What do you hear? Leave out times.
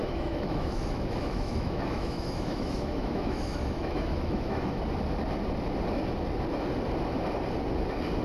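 Meitetsu Gamagori Line electric train running between stations, heard from aboard: a steady rumble of wheels on the rails.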